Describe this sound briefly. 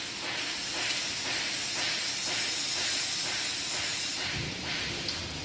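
Arc welding with a Fimer TM500 welding machine: a steady hiss with faint regular pulses.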